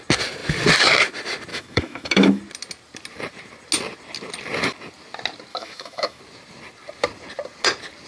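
Metal hand tools clinking, knocking and scraping at irregular moments as a wrench works on the rear strut rod bolts. A longer scraping rustle comes about a second in, and sharp single clicks come near two, four and eight seconds in.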